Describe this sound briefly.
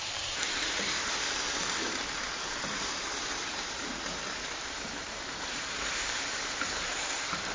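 Tomato sauce with tuna and broccoli sizzling steadily in a frying pan over medium heat as it is stirred with a wooden spoon.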